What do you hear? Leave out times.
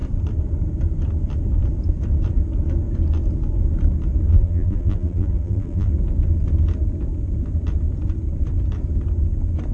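Riding noise from a bicycle-mounted camera: a heavy low rumble of wind and tyres on paving, with many small rattling clicks.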